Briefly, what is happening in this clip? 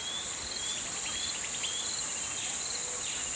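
Steady high-pitched drone of insects.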